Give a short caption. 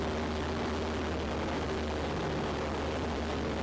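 Single-engine light airplane's piston engine and propeller droning steadily, heard from inside the cockpit.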